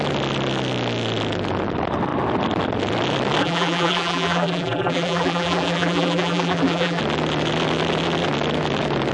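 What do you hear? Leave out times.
Racing quad bike's engine running hard and continuously, its pitch falling and rising several times as it slows and accelerates.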